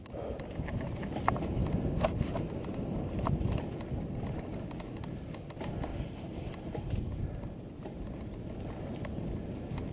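Mountain bike riding over a dirt singletrack trail, heard from a helmet-mounted camera: a continuous, uneven rumble of tyres on dirt and wind on the microphone, with scattered sharp clicks and rattles as the bike hits bumps.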